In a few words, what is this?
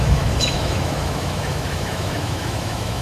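bird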